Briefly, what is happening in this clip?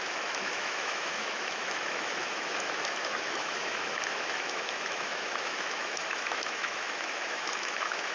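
Steady rain falling, with occasional sharp ticks of single drops landing close by.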